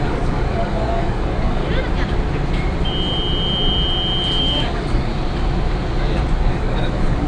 Changhua City, Changhua County - Inside the train compartment
Inside the train compartment, The train arrived, Station message broadcast
Binaural recordings, Sony PCM D100+ Soundman OKM II
Changhua County, Taiwan, 17 February 2018, ~09:00